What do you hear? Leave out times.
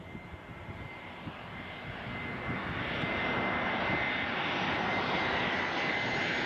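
Airbus A320 jet engines on final approach, flying low overhead with gear down.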